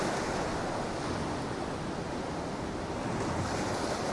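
Storm-driven waves breaking and washing over shoreline boulders, a steady rushing surf.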